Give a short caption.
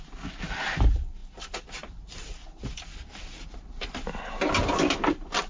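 Scattered clicks, knocks and rubbing from things being handled in a truck cab, with a cloth wiped over the dashboard, and several sharper knocks among them.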